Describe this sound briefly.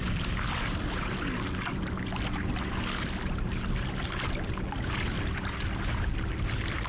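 Kayak hull cutting through choppy lake water: steady sloshing with frequent sharp splashes and slaps of wave chop against the bow, under gusts of wind on the microphone. A faint steady hum runs low underneath.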